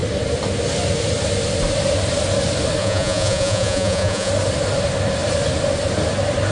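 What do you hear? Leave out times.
Commercial gas wok burner running at full flame with a steady rushing noise while shredded pork sizzles in the wok during stir-frying.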